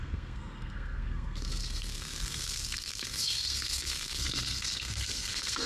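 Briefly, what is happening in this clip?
Pandan (rampe) leaves hitting hot oil in a metal wok.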